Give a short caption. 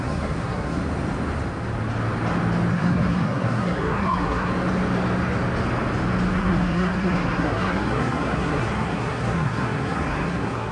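De-icing truck running and spraying de-icing fluid onto an airliner.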